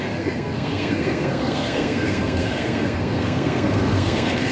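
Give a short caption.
Double-stack intermodal freight train's container well cars rolling past at close range: a steady loud rumble with wheels clicking over the rail joints, and a thin steady high tone running through it.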